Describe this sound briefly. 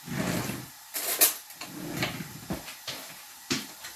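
Kitchen clatter of cupboards and dishes being handled: a series of sharp clicks and knocks.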